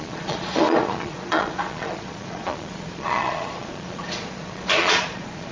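A few short knocks and clatters of furniture and objects being handled, with the loudest about four and a half seconds in, over the steady low hum of an old film soundtrack.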